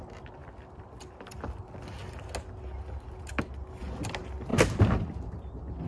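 Knocks and thuds of a heavy white oak round being levered along a wooden trailer bed with a hookaroon, the loudest thuds about five seconds in.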